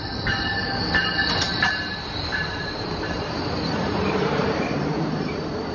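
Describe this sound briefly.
Amtrak Siemens Charger SC-44 diesel locomotive and its passenger coaches passing close by at speed.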